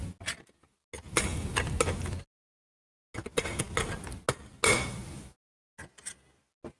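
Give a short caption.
Palette knife mixing oil paint on a palette.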